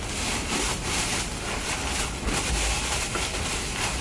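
Rustling and crinkling of a plastic carrier bag and other bags being handled and packed.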